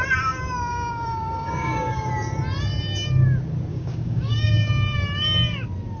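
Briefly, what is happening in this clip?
Several hungry cats, adults and kittens, meowing over one another in a steady run of rising-and-falling calls, begging for food.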